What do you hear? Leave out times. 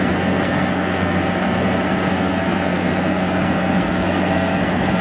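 Train engine idling at a station: a steady, unchanging hum that holds the same pitch throughout.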